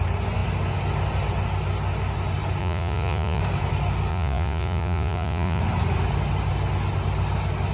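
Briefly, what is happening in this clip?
The 1988 GMC Kodiak grapple truck's engine running at a steady speed, driving the hydraulic knuckleboom loader as it handles logs.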